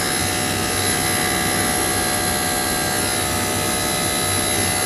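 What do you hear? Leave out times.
Electric dog grooming clippers running steadily with an even, unchanging hum, held close to a puppy's head.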